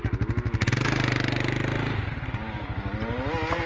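Off-road vehicle engine idling with an even pulse, then the throttle opens about half a second in and it runs louder and higher.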